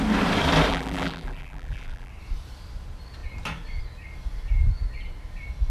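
A scraping rustle lasting about a second and a half, then a single sharp click about three and a half seconds in, as an air compressor's handle is handled and fitted into place. Faint high chirps recur in the background.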